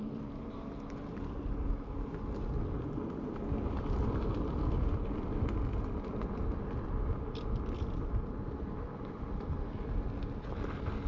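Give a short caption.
Wind buffeting the camera microphone and tyre noise on gravel while riding an electric unicycle, with a faint thin steady whine over the rushing noise.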